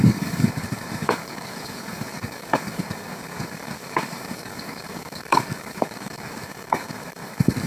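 Thrown knives striking a wooden target board: six sharp thunks, evenly spaced about a second and a half apart.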